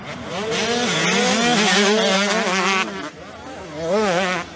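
Motor engine revving up and down, its pitch rising and falling continuously, with a brief lull about three seconds in before it revs again.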